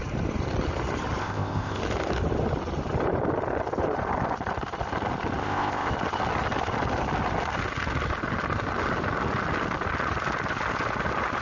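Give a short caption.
Wind rushing over the microphone, mixed with engine and tyre noise, from a ride on a moving motorbike.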